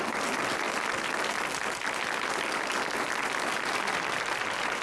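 Studio audience applauding: many hands clapping at an even level.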